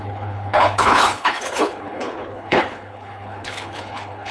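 Metal cutlery clinking and rattling as a spoon is fetched, then one sharp knock, followed by lighter taps and scrapes of the metal spoon against the spatula in a paper-lined loaf tin as batter is spooned in.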